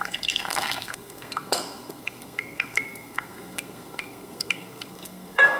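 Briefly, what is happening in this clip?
Pour-over coffee brewing: a run of small clicks, taps and drips as coffee trickles into a glass server, with one sharp knock.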